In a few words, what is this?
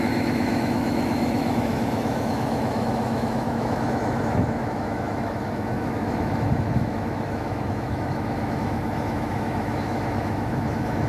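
diesel train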